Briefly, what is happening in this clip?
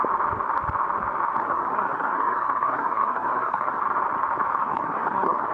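Steady water noise picked up by a camera held underwater while snorkelling.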